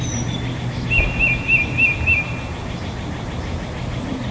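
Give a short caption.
Songbirds singing over the steady low rush of a mountain stream.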